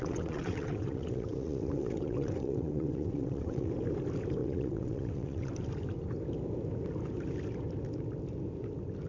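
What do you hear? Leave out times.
Water splashing and trickling as a kayak is paddled, with irregular dips and drips of the paddle over a steady wash of water.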